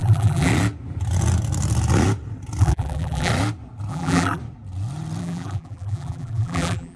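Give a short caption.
A mega truck's engine revving hard in repeated bursts, its pitch climbing and dropping again and again, as it powers through a mud pit.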